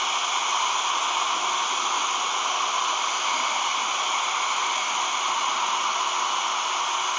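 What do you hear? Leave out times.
Hair dryer blowing with a steady whirring hiss.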